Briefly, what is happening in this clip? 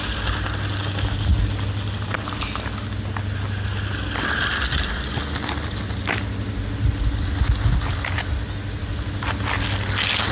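Three-wheeled RC car driving, with scattered clicks, knocks and crackles from its running over the ground above a steady low hum.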